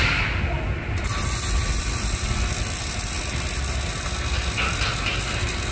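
Steady auto repair shop noise: a low rumble and a constant high hiss, with some faint mechanical clicking.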